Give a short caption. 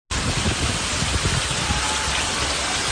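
Emergency-vehicle siren.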